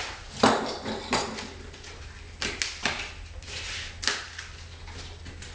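Irregular short clicks, taps and scrapes of self-adhesive edge strips being handled and pressed down onto the floor by hand.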